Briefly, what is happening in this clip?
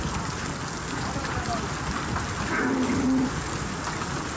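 Heavy rain mixed with hail pelting down onto wet gravel ground and puddles: a dense, steady hiss with scattered sharp ticks.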